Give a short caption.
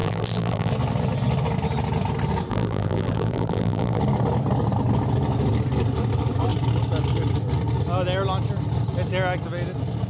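Twin-turbo LSX V8 of a drag-race Chevy Silverado 1500 idling steadily, its sound sitting low and even throughout.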